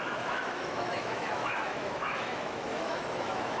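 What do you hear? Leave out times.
Dogs barking in short, high calls, many times, over the steady chatter of a crowded hall.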